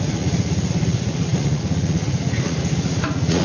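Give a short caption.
A motor vehicle engine idling close by, a steady low running with an even pulse.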